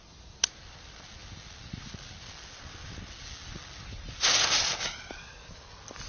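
A lighter clicks about half a second in; a few seconds later the green visco fuse of a mini-shell mortar tube catches and hisses loudly for under a second, then settles. Low rumble of wind and handling on the microphone underneath.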